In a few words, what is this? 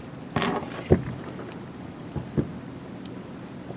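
plastic model parts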